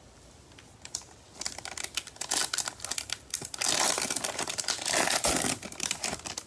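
A Bowman Chrome baseball card pack's foil wrapper crinkling and tearing as gloved hands rip it open, a quick run of sharp crackles that starts about half a second in and is loudest in the second half.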